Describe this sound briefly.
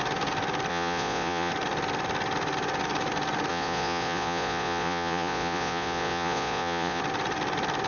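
Film projector running.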